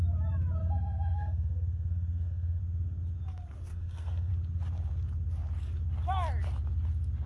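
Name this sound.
human voice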